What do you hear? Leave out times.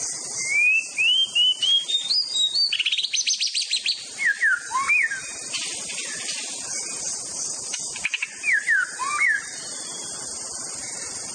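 White-rumped shama (murai batu) singing in several separate phrases of clear whistles, rising series of notes, quick trills and sharp down-slurred notes, over a steady high hiss.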